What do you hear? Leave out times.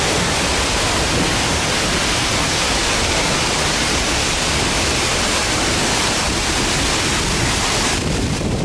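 Seljalandsfoss waterfall pouring down close by, a loud steady rush of falling water.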